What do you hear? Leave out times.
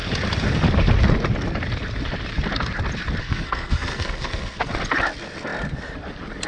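Mountain bike descending a dry dirt singletrack: tyres rolling over dirt and the bike knocking and rattling over bumps, many sharp clicks throughout. Wind rushes steadily over the camera microphone, with rumbling swells.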